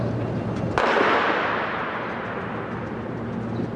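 A single starting-gun shot about a second in, with a long echo fading across the stadium: the start signal for a wheelchair 100 m sprint.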